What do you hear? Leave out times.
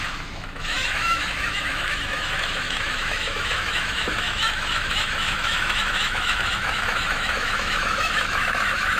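Lego NXT servo motors and plastic gears whirring with a rapid rattle as the robot blender runs its program.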